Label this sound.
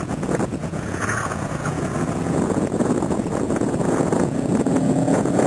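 car engine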